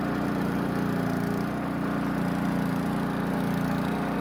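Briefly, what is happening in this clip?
Poulan Pro snowblower's small single-cylinder engine running steadily.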